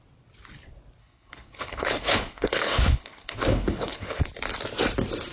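Slime being squeezed, pressed and stretched by hand, giving a dense run of short sharp crackles and sticky squelches. It starts after about a second and a half of near silence.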